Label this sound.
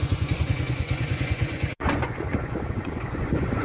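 motorcycle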